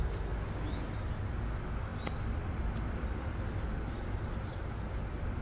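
Steady low outdoor background rumble, with a few faint, short high chirps scattered through it and a couple of brief clicks.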